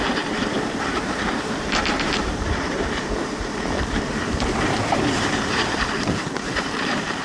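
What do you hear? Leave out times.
Skis scraping and sliding over packed snow while being towed up a drag lift, a steady rush broken by scattered clicks and rattles.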